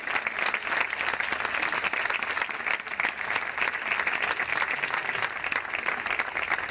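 Audience applauding: many hands clapping in a dense, steady patter that dies down at the end.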